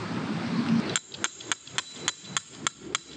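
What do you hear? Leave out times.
Hammer blows driving a metal tent peg into the ground.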